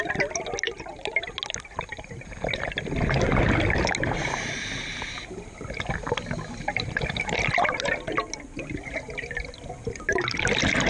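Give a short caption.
Scuba diver breathing through a regulator underwater.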